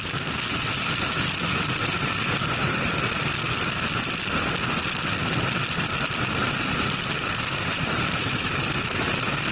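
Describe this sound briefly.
Motorcycle riding at road speed, heard from the bike itself: a steady rush of wind and engine and road noise with no breaks.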